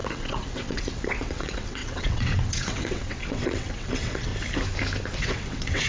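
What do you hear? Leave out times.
Close-miked chewing and mouth sounds of a man eating a soft, soupy chicken pot pie, with small scattered clicks and scrapes of a metal spoon in the bowl.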